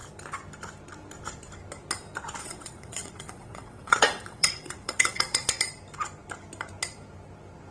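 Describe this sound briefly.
Granulated sugar poured from a small cup into a stainless-steel mixer-grinder jar.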